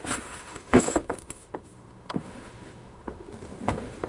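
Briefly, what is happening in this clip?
A fabric tool tote being handled and turned over: irregular rustles, clicks and knocks from its fabric, fittings and plastic feet against the counter.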